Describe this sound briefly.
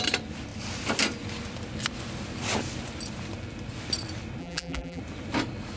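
Camp cookware being handled on a tailgate: water poured from a plastic bottle into a metal pot, with scattered clinks and knocks of metal gear and the clicks of a torch lighter.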